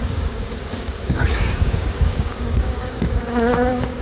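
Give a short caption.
Honeybees buzzing around an open hive of exposed comb.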